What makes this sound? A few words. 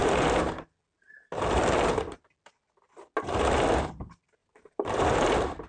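sewing machine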